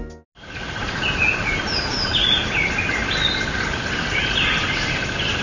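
Birds chirping and calling at daybreak over a steady, pulsing insect trill, with a light hiss of outdoor ambience.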